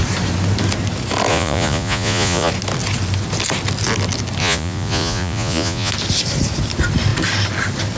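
Grained vinyl covering being stretched and pressed by hand over a dashboard pad: irregular crinkling and scraping with sharp clicks, the loudest a little past three and a half seconds in.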